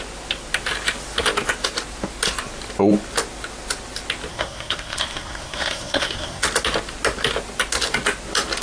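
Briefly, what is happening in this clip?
Computer keyboard typing.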